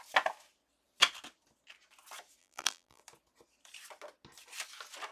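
Cardstock tags being handled and shuffled on a table: a series of short paper rustles and slides with a few sharp taps, then a longer rustle about four seconds in.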